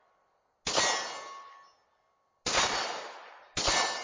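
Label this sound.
pistol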